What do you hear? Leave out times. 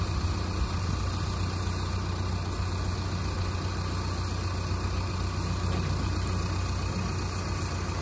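Diesel engines of a JCB 3DX backhoe loader and a tipper lorry running steadily at work.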